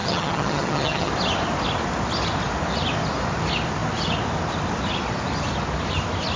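Paint roller being worked back and forth over the door's smooth face, a faint sticky rasp with each stroke, repeating about every half to two-thirds of a second.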